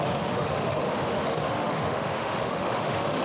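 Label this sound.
ocean waves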